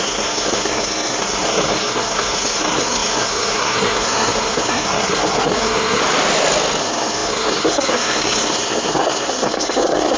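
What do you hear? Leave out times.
Motorcycle engine running steadily while riding, under a constant rush of wind and road noise, with several louder swells as the noise rises and falls.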